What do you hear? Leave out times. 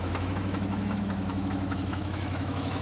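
Chevrolet K5 Blazer's engine running steadily under load on an off-road trail climb.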